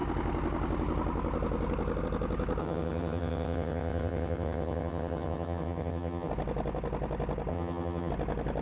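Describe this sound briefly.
Borehole drilling rig's engine running steadily under load while boring, in three stretches joined by abrupt cuts.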